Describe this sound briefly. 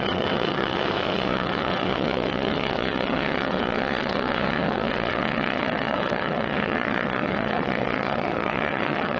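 Diesel locomotive engine running with a steady drone as a train passes.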